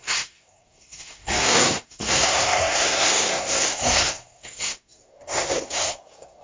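A person breathing heavily during a stretch: several long, noisy breaths in and out with short pauses between them, the longest lasting about two seconds.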